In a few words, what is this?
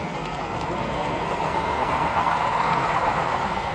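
model train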